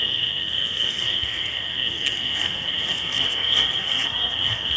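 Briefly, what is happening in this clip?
Steady high-pitched chorus of night insects, unbroken throughout, with a few faint ticks over it.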